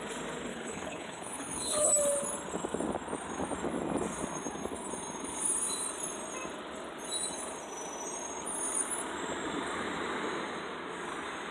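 Nova Bus RTS city transit bus pulling away from its stop, its diesel engine running under street traffic noise. About one and a half seconds in there is one brief, sharp, loud sound, the loudest moment.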